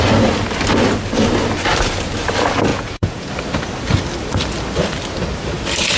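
Hands scraping and scooping loose dry soil into a woven basket, with irregular rustling and soft knocks. After a sudden break come light footsteps on dirt, and near the end a short rush of soil being tipped out of the basket.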